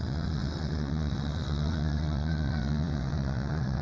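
Heavy cabover water tanker truck's diesel engine running steadily as the truck drives onto the dirt track.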